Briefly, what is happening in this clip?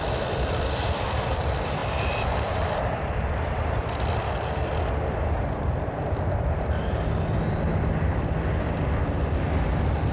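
Steady outdoor rumble of wind on the microphone.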